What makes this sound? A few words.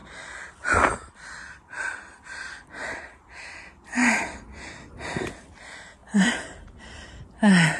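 breathing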